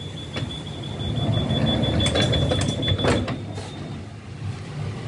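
EP2D electric train's doors closing at a station stop: a steady high warning tone sounds for about four seconds, with several sharp clunks from the sliding doors, the loudest near the end. Under it a low rumble swells as the train starts to pull away.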